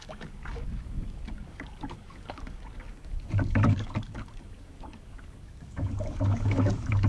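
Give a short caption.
Kayak moving down a river: water rippling and splashing against the hull close to the bow-mounted camera.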